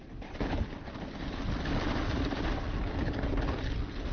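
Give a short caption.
Wind rushing over an action camera's microphone, mixed with a mountain bike's tyres rolling over a leaf-covered dirt trail at speed.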